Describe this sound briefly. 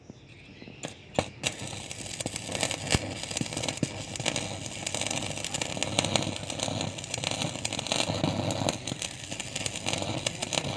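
Arc of an inverter stick welder's electrode burning through a steel rebar to cut it.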